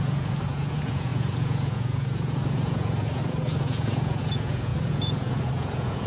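A steady low motor hum, like an engine running at a distance, with a continuous high-pitched drone above it that slowly swells and fades.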